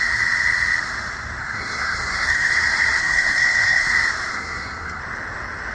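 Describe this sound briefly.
48 V, 2 kW electric mini bike's motor and chain drive whining steadily at cruising speed with a hiss.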